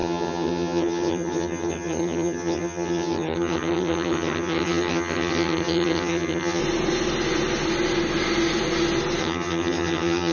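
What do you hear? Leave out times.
Steady whirring hum and rush of air from a hobby airbrush spray booth's fan running without a break.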